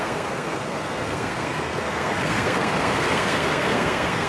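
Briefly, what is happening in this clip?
Ocean surf breaking and washing ashore.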